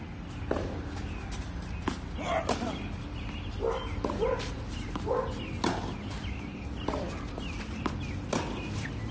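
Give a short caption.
Tennis rally on a clay court.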